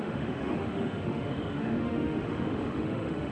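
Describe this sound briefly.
Steady, unbroken machinery noise of a cement plant: a dense low rumble with a faint hum, at an even level throughout.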